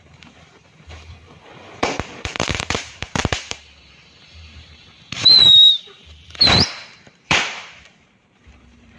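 A pile of assorted small firecrackers going off: a rapid string of sharp cracks about two seconds in, then three louder bursts, the first two with a brief whistle.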